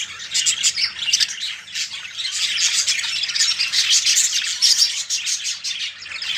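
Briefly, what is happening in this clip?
Budgerigars chattering and chirping continuously.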